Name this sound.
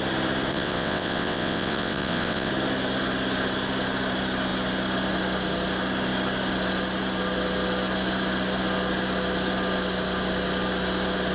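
car engine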